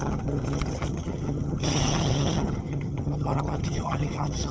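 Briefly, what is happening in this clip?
Wind buffeting the microphone of a camera on a mountain bike descending a dirt trail, mixed with tyres rolling over dirt and gravel and scattered short rattles and clicks from the bike.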